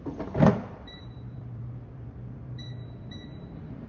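Air fryer basket pushed home into the unit with a clunk about half a second in, then the air fryer's fan starts with a low steady hum while its touch panel gives several short high beeps as the time is set.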